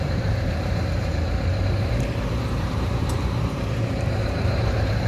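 Road roller's diesel engine running steadily at a work site: a constant low hum with a faint higher tone above it.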